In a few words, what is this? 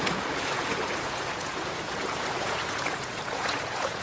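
water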